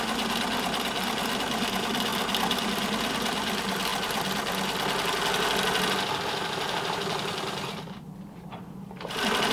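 Pfaff 362 sewing machine running steadily as it zigzag-stitches a webbing edge onto sailcloth. About seven and a half seconds in it stops for roughly a second, then starts sewing again.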